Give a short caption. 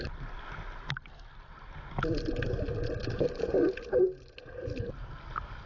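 Seawater sloshing and gurgling around an action camera as it dips at and under the surface while snorkeling, broken by abrupt changes between clips.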